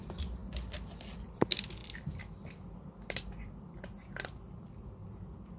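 Cat chewing dry kibble: a run of crisp crunches, the loudest not quite two seconds in, that stops after about four and a half seconds.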